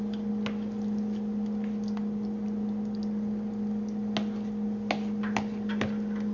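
Metal spoon tapping and scraping in a plastic container as soft mango pudding is spread, giving a few scattered sharp clicks. Under it runs a steady low hum.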